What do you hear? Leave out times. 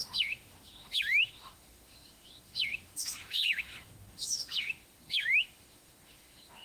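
Birds chirping in repeated bursts of short, quick, high chirps.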